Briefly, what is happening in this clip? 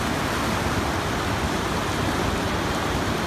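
The Chandrabhaga (Chenab) River rushing past a stony bank: a steady, unbroken sound of fast-flowing water.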